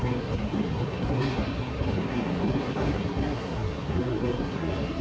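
Tejas coaches of the Mumbai–New Delhi Rajdhani Express rolling past close by as the train picks up speed out of the station, a steady rumble of wheels on rail with clickety-clack.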